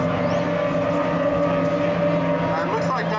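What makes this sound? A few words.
motorboat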